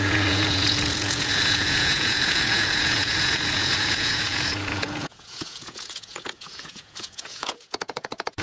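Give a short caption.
Metal lathe running with a tool facing a bronze cylinder end cover, a steady motor hum under a bright hiss from the cut.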